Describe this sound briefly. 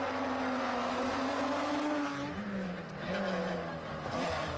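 Rally cars at full throttle on a hillclimb, passing one after another, their engines revving hard with the pitch rising through each gear and dropping at every shift.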